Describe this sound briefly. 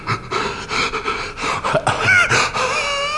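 A man panting heavily, one noisy breath after another.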